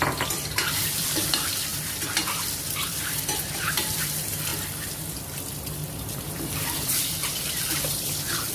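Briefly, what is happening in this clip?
Peeled boiled eggs sizzling in hot oil and spice powder in a stainless steel frying pan, a steady hiss. A spoon clinks and scrapes against the pan now and then as the eggs are turned.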